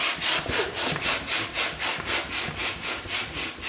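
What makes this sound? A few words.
balloon pump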